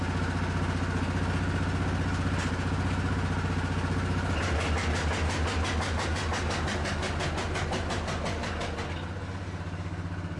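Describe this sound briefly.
2002 Yamaha Grizzly 660's single-cylinder four-stroke engine running.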